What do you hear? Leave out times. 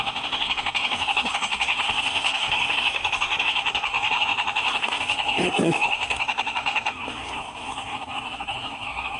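Dense chorus of frogs calling in a wet rice field after rain, a fast, continuous pulsing trill.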